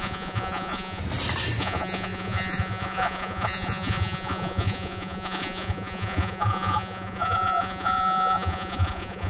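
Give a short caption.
Freight train of covered hopper cars rolling past close by: a steady low rumble of wheels on rail with scattered clanks and squeals.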